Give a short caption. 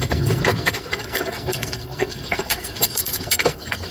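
Light metallic clicks and clinks of a small combination wrench working the flange nuts on a motorcycle's rear fender bracket.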